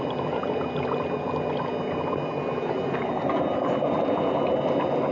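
Beef curry simmering in its pot, the gravy bubbling with a steady dense crackle.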